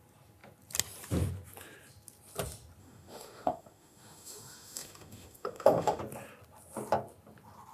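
A caulking gun and hand tools being handled against standing seam metal roof panels: a string of separate clicks and clanks, the loudest about five and a half seconds in.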